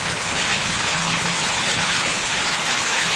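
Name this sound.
hiss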